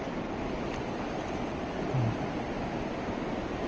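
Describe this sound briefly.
Shallow rocky mountain stream running over rocks and riffles, a steady rushing flow.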